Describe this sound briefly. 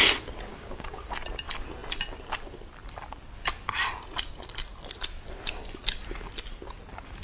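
A person eating noodles and fatty pork up close.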